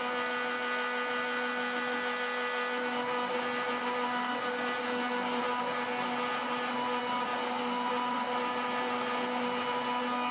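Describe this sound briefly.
CNC router's spindle motor running with a steady whine of several fixed tones while a small straight bit engraves lettering into an MDF lid, with a constant rush of cutting noise.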